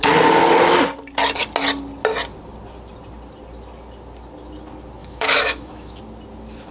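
A handheld immersion blender puréeing soup in a stainless steel pot: one burst of about a second near the start, then a few shorter pulses with sharp clicks of metal against the pot. After that a metal spoon stirs the smooth soup, with one short scrape about five seconds in.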